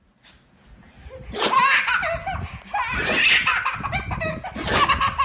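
Baby belly-laughing in repeated bursts of giggles, starting about one and a half seconds in.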